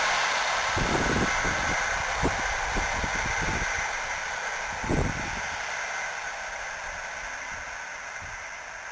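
Passenger train hauled by an EU07 electric locomotive running away down the line: a steady hiss of rolling noise that fades as the train recedes, with a few low thumps in the first half.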